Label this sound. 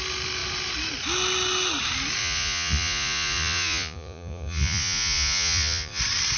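RC excavator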